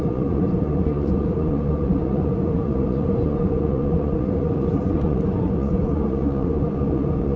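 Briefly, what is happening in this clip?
Steady cabin noise of an Airbus A321 in flight, heard from a window seat beside the wing: a dense, even rush of airflow and engine noise with a constant hum running through it.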